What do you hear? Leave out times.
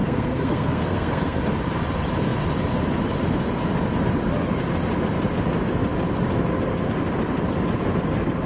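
Kubota DC105X combine harvester running steadily as it drives and harvests through flooded rice, its engine and threshing machinery making a continuous drone with a steady whine over it.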